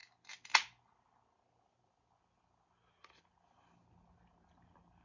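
Aluminium can of caramel Coca-Cola coffee opened by its pull tab: a short crack and hiss at the start, then a few sharp metallic clicks over the next second. Faint sipping follows near the end.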